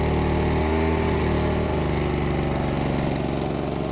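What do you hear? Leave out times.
Wild Badger WB52CC backpack blower's two-stroke engine running just after catching on the third pull of its first start on fresh fuel.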